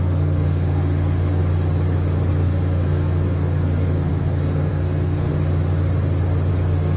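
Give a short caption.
Steady, loud cabin drone of an Embraer E190's General Electric CF34 turbofans and airflow in flight after takeoff, heard inside the cabin beside the engine: a strong low hum under an even rush of air.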